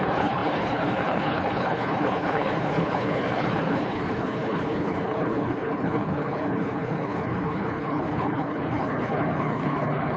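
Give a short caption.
Large engine lathe running, its geared headstock spinning a big steel faceplate: a steady mechanical hum with several steady tones.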